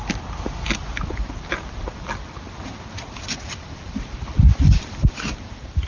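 A horse tearing and chewing grass close by, faint crackling crunches at an uneven pace. A few louder low thumps come about four and a half to five seconds in.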